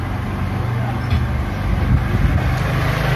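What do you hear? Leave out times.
A motor vehicle's engine running close by.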